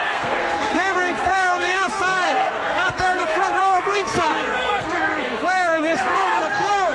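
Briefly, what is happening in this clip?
Men's voices talking and shouting excitedly without a pause, with crowd noise underneath.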